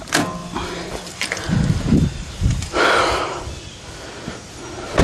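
Clicks and clunks from opening a car's hood: a sharp click about half a second in, footsteps and rustling on dirt, then a louder sharp clunk near the end.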